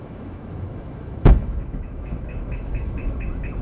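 A single loud boom of an aerial firework shell bursting, about one and a half seconds in, with a low rumble trailing after it. A faint, evenly spaced ticking follows for about two seconds.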